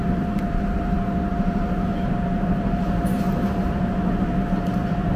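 Steady machine hum with a constant high whine over a low drone, with a couple of faint ticks.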